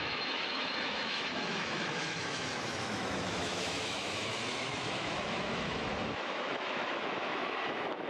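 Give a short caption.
Boeing 747-400F freighter's four jet engines on landing approach, the noise building as it comes in.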